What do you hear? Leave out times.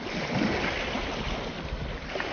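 Small waves washing up on a pebble beach, with wind on the microphone.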